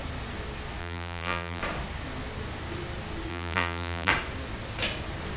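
Eating sounds: about five short, crisp clicks and crunches scattered over a few seconds, as crispy fried pork knuckle and fried spring rolls are handled and bitten by hand, over a low steady hum.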